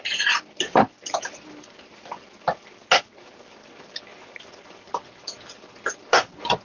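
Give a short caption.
A spoon clinking and scraping against a metal pot as rice is stirred and fluffed. The sharp knocks come irregularly, some in quick runs and a few louder single taps.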